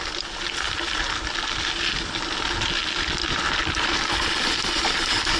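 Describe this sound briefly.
Wind buffeting the microphone over the running noise of a mountain bike on a gravel forest road, with a low rumble that rises and falls.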